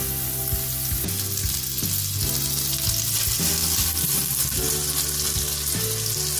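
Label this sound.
knife; frying butter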